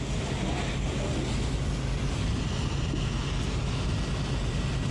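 Steady hiss and rush of a fire hose stream spraying water onto a burning lorry cab.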